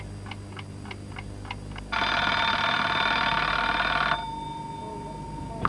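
Mechanical alarm clock ticking about three times a second, then its bell ringing for about two seconds before cutting off abruptly. A faint tone lingers after the ring, and there is a single click near the end.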